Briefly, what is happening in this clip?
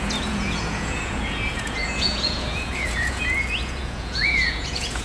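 Small birds chirping over and over, over a steady low hum.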